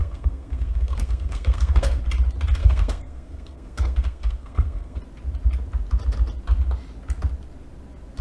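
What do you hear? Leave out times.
Typing on a computer keyboard: irregular runs of quick key clicks, with short pauses between bursts.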